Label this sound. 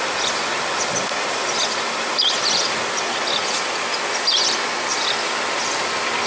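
bird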